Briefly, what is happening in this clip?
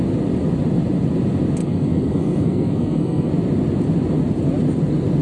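Steady low rumble of a jet airliner's cabin in flight: the engines and the air rushing past the fuselage.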